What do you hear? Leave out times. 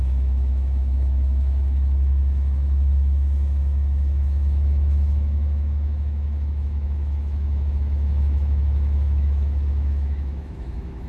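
Scania Omnicity single-deck bus heard from the passenger saloon: a deep engine drone under load, overlaid by the whine of its ZF automatic gearbox.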